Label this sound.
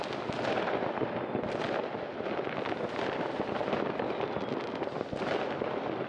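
fireworks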